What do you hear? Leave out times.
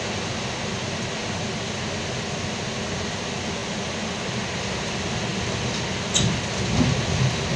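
Interior noise of a Solaris Urbino 18 III articulated bus driving on a snow-covered road: a steady rumble of engine and tyres.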